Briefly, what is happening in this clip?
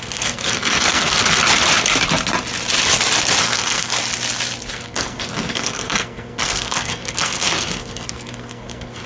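Thin plastic bags crinkling and rustling as they are opened and emptied by hand, in irregular bursts with a few sharp clicks.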